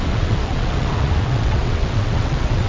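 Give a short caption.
Steady, unbroken rushing of a waterfall pouring into a rock pool.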